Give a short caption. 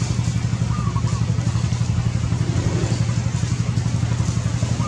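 A small engine idling steadily.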